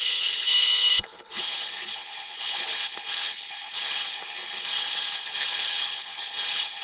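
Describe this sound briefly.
Bench belt sander running and grinding a steel axe head, a steady motor whine over the rasp of the abrasive belt.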